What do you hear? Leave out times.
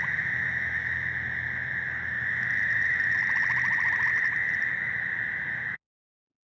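Night breeding chorus of Fowler's toads, their buzzing calls merging into a continuous high drone.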